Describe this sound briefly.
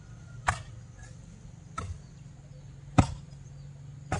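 A hand tool chopping in a steady rhythm.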